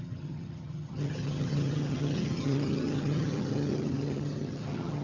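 A motor engine running steadily, with a louder rushing noise joining about half a second in and easing off near the end.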